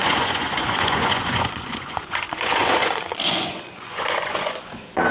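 Mini chocolate chips rattling from a crinkling plastic bag into a metal measuring cup, scraped level with a spatula, then tipped with a brief pour into a bowl of flour and powdered sugar. A few sharp knocks near the end.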